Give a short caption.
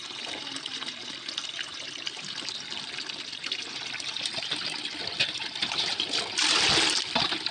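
A thin stream of water trickling steadily into a stainless steel basin.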